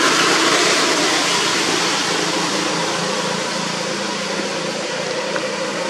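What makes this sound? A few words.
ambient noise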